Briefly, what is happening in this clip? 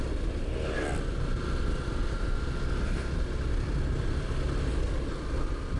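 Yamaha FZS V3 motorcycle's single-cylinder engine running steadily at riding speed, recorded on board with constant wind rush on the microphone.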